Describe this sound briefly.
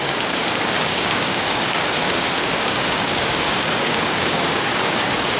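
Heavy rain falling on wet pavement and puddles: a dense, steady patter of drops splashing.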